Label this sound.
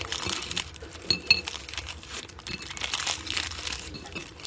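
plastic wrapper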